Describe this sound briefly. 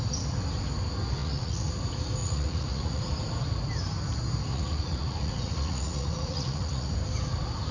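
Outdoor insects buzzing: a steady high drone.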